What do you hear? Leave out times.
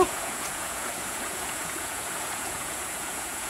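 River water running steadily over shallows.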